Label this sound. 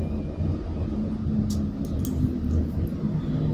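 pliers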